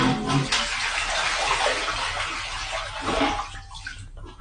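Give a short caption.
Water splashing and sloshing in a basin during hand washing of shoes, with scattered knocks.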